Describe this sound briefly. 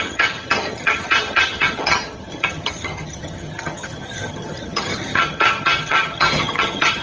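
Katakat.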